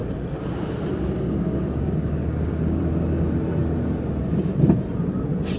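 Car engine and tyre noise heard from inside the cabin, a steady low hum while driving slowly. A single thump about four and a half seconds in, followed by a short hiss.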